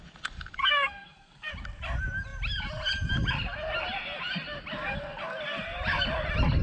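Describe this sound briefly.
Pack of rabbit beagles baying.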